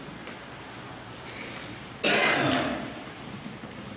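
A person giving one short throat-clearing cough about two seconds in, against quiet room tone.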